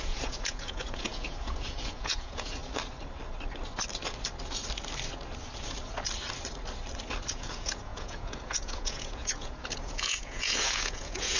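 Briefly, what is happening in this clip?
Close-miked eating: biting and chewing fatty braised pork with a crisp crumb coating, many sharp crackling crunches throughout.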